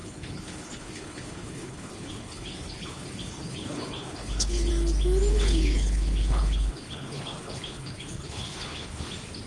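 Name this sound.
bird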